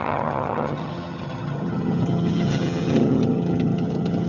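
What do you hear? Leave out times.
Rally cars at full throttle on a gravel stage, one after another, their engines held at high revs with the pitch rising and dipping through throttle lifts and gear changes.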